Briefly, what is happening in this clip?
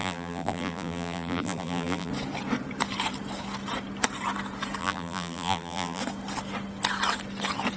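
Crisp, irregular crunching and scraping of thick freezer frost, a run of sharp crackles, over a steady low hum.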